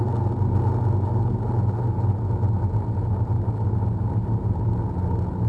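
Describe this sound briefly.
Steady drone of an RC aircraft's electric motor and propeller, picked up by the camera mounted on the aircraft in flight.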